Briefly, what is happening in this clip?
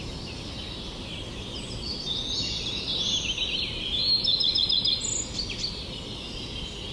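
A small bird singing.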